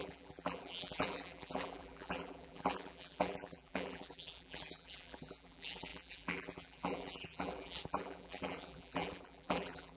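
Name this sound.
nuthatch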